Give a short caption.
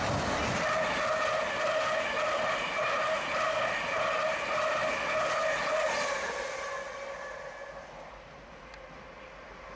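LNER Hitachi Azuma high-speed train running past close by, with a loud squeal of several steady high tones over the running noise.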